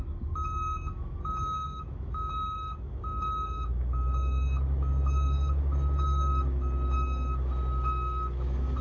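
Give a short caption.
Volvo A40E articulated dump truck reversing.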